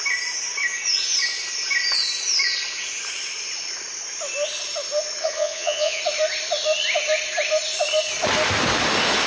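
Several birds chirping and calling, with short sweeping notes repeated high up and a rapid run of lower notes from about halfway in. A steady hiss of noise rises near the end.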